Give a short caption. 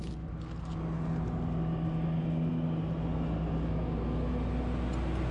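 Claas Lexion 670 combine harvester's diesel engine and machinery running steadily.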